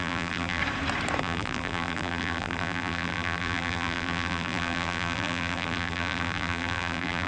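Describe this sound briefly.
New Holland T7.210 tractor's six-cylinder diesel engine running steadily under load while pulling a mounted reversible plough through stubble, with a steady whine over the engine and light clinks and rattles from the plough. The sound fades slowly as the tractor moves away.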